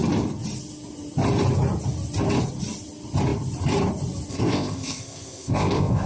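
WETRY M1050 automatic waste stripping machine cycling through its stripping strokes: a heavy thump about every two seconds with lighter knocks and sliding strokes in between, as the stripping head and the sheet frame move.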